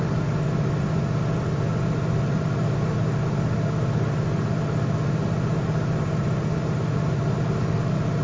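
Steady low hum with a faint hiss, the background noise of an open microphone on a call, with a faint click near the end.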